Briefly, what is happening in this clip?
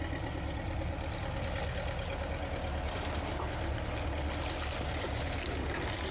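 Vintage Ruston Bucyrus 19-RB cable-operated backhoe working, its engine running steadily throughout.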